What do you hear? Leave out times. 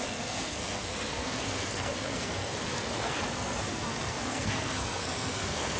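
Steady rush of a mountain stream, water flowing over a rocky bed.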